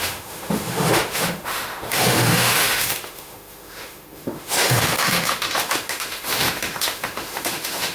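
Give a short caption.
Plastic bag wrapping on a lathe DRO glass scale crinkling and rustling as it is handled and unpacked.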